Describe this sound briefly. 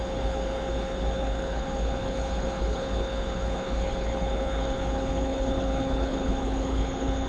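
Doosan Puma 300C CNC turning center running a program: a steady machine hum with several whining tones.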